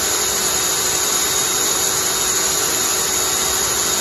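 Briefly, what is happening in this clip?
Cordless drill running at a steady speed, spinning a homemade wooden centrifuge rotor: an even whir with faint steady whining tones that does not change throughout.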